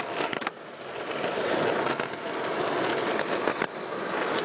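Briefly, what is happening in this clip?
Skateboard wheels rolling on rough concrete, a steady grinding hiss with a few knocks along the way.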